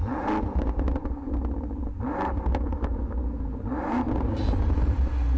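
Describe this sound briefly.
2024 Range Rover Sport SV's 4.4-litre V8 through a QuickSilver stainless-steel sports exhaust, driven hard. A deep rumble with several sharp pops gives way to hard acceleration, the engine note climbing and dropping back at each gear change, several times over.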